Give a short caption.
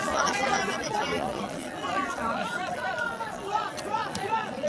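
Several voices talking and calling out at once, overlapping in a steady chatter of spectators and players.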